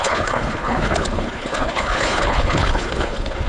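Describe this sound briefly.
Electric mountain bike ridden over rough trail: tyres rolling on the ground, the bike rattling with frequent clicks and knocks, and wind on the microphone.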